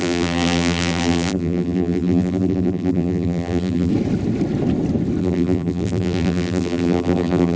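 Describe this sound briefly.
Water rushing and splashing against the side of a panga as a snorkeler holds on alongside, over a steady low rumble of wind on the microphone.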